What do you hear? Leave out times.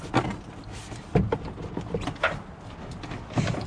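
Knocks, clicks and rubbing of plastic and rubber intake parts being handled and pushed into place at a Yamaha Rhino 660's carburetor.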